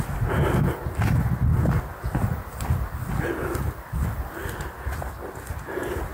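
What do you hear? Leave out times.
Footsteps of a person walking along a grass path: irregular low thuds.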